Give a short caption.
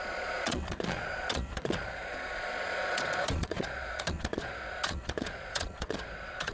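Paslode cordless framing nailer driving 3-inch ring-shank nails into a 2x4 double top plate: a string of sharp shots at uneven spacing, several close together at times, over the whir of the nailer's fan motor.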